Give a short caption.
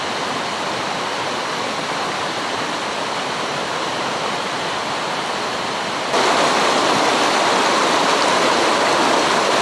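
A shallow, rocky mountain stream rushing steadily over stones.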